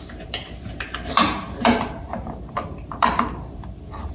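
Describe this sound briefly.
Light scattered clicks and taps as the cover plate of a garage heater's wiring junction box is handled and set over the box, about seven in all.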